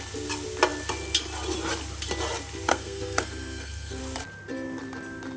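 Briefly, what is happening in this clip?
Diced carrots and green beans sizzling as they fry in oil in a steel pot, while a metal spoon stirs them, scraping and clacking against the pot in irregular sharp clicks.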